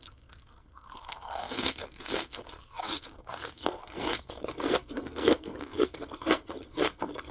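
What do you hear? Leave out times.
Close-miked chewing of a mouthful of raw green sprouts and shredded vegetables, crisp and crunchy.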